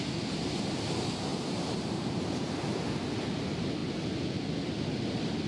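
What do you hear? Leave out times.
Steady low rumble of wind buffeting the microphone, mixed with surf breaking on the beach.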